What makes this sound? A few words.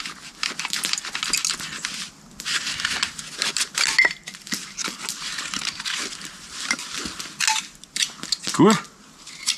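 wood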